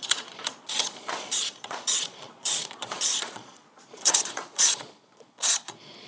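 Ratchet with a 5/8-inch spark plug socket clicking through repeated back-strokes, in short runs with pauses, as the new spark plugs are tightened into a Honda GX690 V-twin engine.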